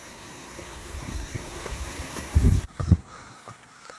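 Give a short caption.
Footsteps of a hiker in trail running shoes climbing a steep, rocky trail: irregular soft knocks and scuffs.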